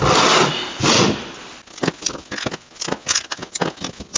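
Hard 3D-printed plastic organizer rubbing and scraping as it slides on the table, twice in the first second and a half. Then a run of small sharp clicks, irregularly spaced, as steel bar magnets clack together and against the plastic while the last magnets are pushed into the organizer's slot.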